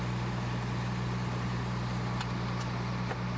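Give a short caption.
Fire truck engine running steadily with a deep, even hum.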